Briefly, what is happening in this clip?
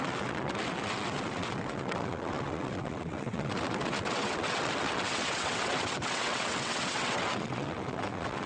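Wind buffeting the microphone in the open back of a moving truck at road speed, a loud steady rush mixed with tyre and road noise.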